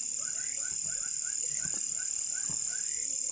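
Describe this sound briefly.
A night chorus of frogs calling in many short rising chirps, over a steady high-pitched insect drone, with a few faint knocks.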